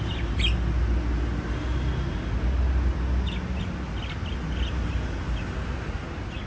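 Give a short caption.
Caged budgerigars chirping in short, scattered chirps.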